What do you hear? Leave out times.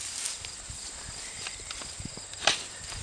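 Insects chirring steadily in a high, pulsing drone, with scattered clicks and rustles of hands digging potatoes out of soil and straw mulch.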